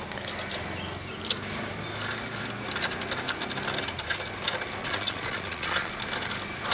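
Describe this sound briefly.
Small ratchet wrench clicking faintly as a 10 mm bolt is run in, with scattered light metallic clicks and taps from the tool.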